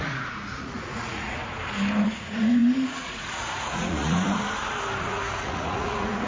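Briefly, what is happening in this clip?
A car's engine repeatedly revving up and dropping back while its tyres skid on wet asphalt, as it is driven hard through a slippery cone course.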